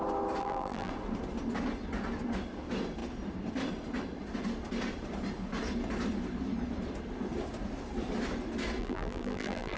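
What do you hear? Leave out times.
Freight train cars rolling past, with a steady low rumble and the clickety-clack of wheels striking rail joints.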